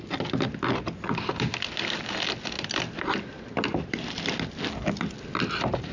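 An old window frame being worked loose from a wooden boat's hull: a run of irregular small cracks and clicks as it breaks free of the old wood.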